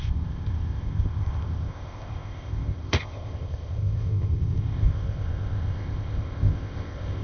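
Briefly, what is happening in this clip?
Low rumble of a car's engine and road noise heard inside the cabin.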